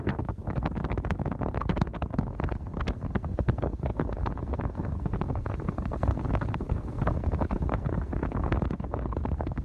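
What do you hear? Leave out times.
Wind buffeting the microphone on a motorboat under way, a steady loud rush with constant gusty crackle, over the low rumble of the boat running through the water.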